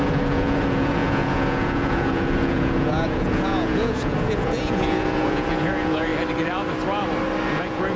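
Onboard sound of a NASCAR Craftsman Truck Series race truck's V8 engine running steadily at high revs at racing speed.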